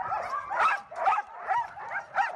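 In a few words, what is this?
sled dogs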